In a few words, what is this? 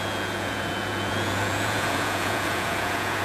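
vacuum cleaner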